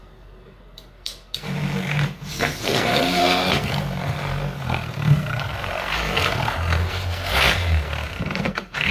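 Handheld battery milk frother whirring as it whisks melted oils and butters with colloidal oats and arrowroot powder in a plastic bowl. It starts about one and a half seconds in, drops to a lower pitch partway through and cuts out briefly near the end.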